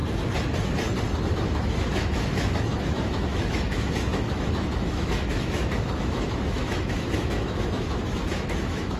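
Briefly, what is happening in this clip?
New York City subway train running on the track, its wheels clacking over the rail joints.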